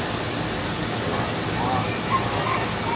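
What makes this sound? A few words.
insect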